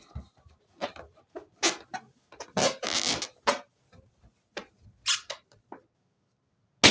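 Hands rubbing and squeezing an inflated latex balloon, its skin squeaking and scrunching in irregular short bursts, then the balloon bursts with one loud pop near the end.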